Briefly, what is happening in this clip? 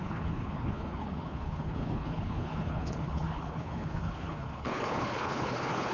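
Steady low hum of an idling motor vehicle engine.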